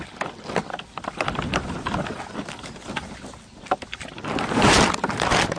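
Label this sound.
water splashing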